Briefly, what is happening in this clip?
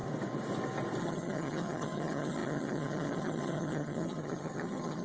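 Modified Whizbang tub-style chicken plucker running empty and steadily: its motor turns the spinning plate of rubber plucking fingers through a belt and pulley under the tub.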